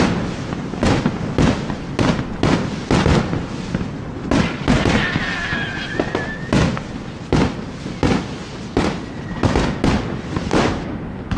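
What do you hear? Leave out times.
Fireworks display.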